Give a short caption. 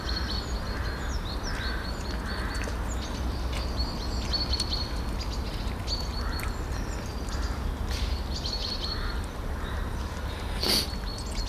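Small birds chirping, short high chirps repeating again and again, over a steady low outdoor rumble.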